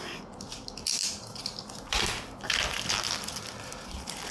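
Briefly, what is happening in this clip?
Hands handling a smartphone retail box and its packaging: scattered crackles, scrapes and rustles of cardboard and plastic.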